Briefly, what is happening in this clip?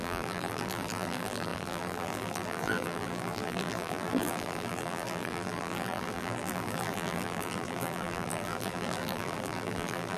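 Thick korma gravy simmering in an open pressure cooker, a steady crackling bubble and sizzle as it cooks down and the oil separates.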